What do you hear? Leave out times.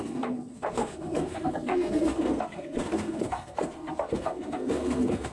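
Pigeons cooing, with many sharp wing slaps as they scuffle and flap at each other over a nest bowl.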